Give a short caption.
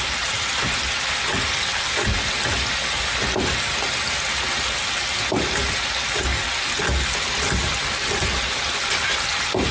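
Ground beef sizzling in a hot skillet, a steady hiss, with irregular sharp taps of a knife on a cutting board as an onion is roughly chopped.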